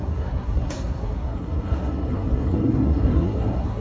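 Low, steady rumble of street traffic outdoors, with a brief sharp click about a second in and a faint hum rising near the end.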